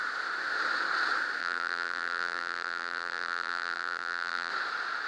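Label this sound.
wind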